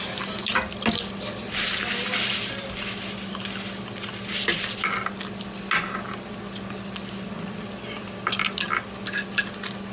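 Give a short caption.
Close-up eating sounds: wet chewing, lip smacks and mouth clicks while eating fried chicken, with a few sharper clicks.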